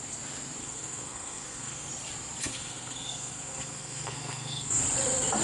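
Insects chirring steadily at a high pitch, with one sharp click about two and a half seconds in; the chirring grows louder about a second before the end.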